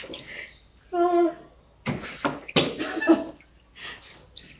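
Water splashing in a plastic tub as a beagle is washed, with a few sharp splashes between two and three and a half seconds in and brief vocal sounds.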